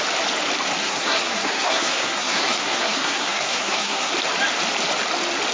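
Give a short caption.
Shallow rocky stream rushing steadily, with splashing from a person swimming and crawling through the water.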